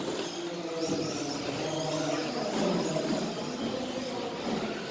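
Radio-controlled 2WD short course cars racing round an indoor track, their motors whining up and down with throttle as they lap.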